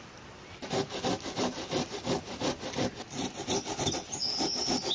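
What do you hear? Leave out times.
Garlic cloves being grated on a metal box grater.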